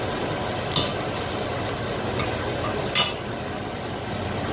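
Spiced okra frying in a stainless steel pot, a steady sizzle, while the raw masala cooks. A steel spoon stirs and scrapes the pot, clinking against it twice: about a second in and again a little after three seconds.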